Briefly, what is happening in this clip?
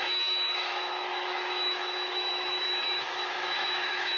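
Jet airliner engines running with a steady, multi-pitched whine over a rushing noise.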